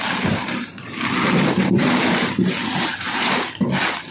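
Plastic wrapping on a cooker hood crinkling and rustling in an irregular string of rustles as the hood is handled and lifted out of its cardboard box.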